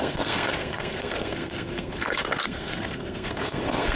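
Gloved hands picking up and opening a cardboard box of firecrackers: scattered crunches, clicks and rustles, busiest a little past two seconds in.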